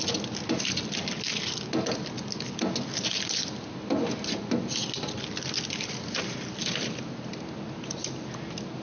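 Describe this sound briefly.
Window tint film being peeled off a glass board and crumpled by hand: crinkling and crackling in short bursts.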